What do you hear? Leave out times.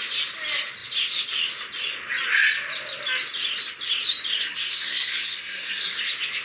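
Many small birds chirping and trilling busily, with short repeated whistled notes, over a steady hiss.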